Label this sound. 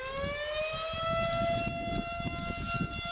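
siren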